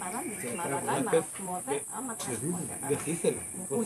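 Indistinct talking from several people in a group, over a steady high-pitched hiss of insects in the trees.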